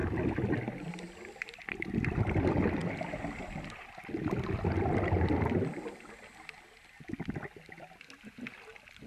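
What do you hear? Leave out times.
Underwater sound of air bubbles and moving water: irregular gurgling surges of bubbling.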